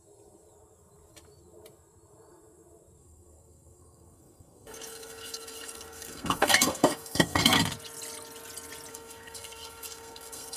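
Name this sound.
sink tap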